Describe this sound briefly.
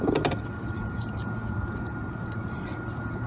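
A St. Bernard moving about in snow: scattered crunches, scrapes and thumps from its paws and muzzle pushing through the snow.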